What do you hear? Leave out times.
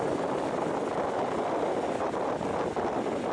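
EN57 electric multiple unit running along the line, heard on board: a steady, loud rumble of wheels on rail and running gear.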